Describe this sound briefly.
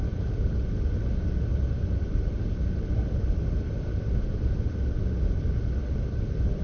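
Steady low background rumble with a faint steady hum higher up, unchanging throughout.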